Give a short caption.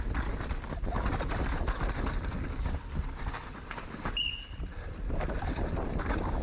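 Downhill mountain bike ridden fast over a rocky, rooty dirt trail: tyres crunching and the bike's chain and frame rattling with every hit from rocks and roots, over wind rush on the microphone.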